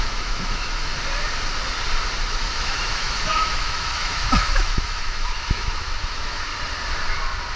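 Steady rush of water and motion noise while riding down a water-park slide, with a couple of faint knocks about four to five seconds in.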